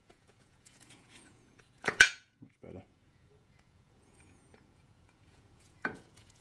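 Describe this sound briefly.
Metal clicks and clinks of a motorcycle rear brake caliper being fitted back onto its bracket and slider pins by hand.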